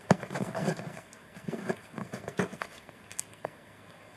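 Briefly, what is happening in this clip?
Domestic cat chewing and licking at a small treat held in a person's fingers: several short bouts of wet mouth sounds and clicks.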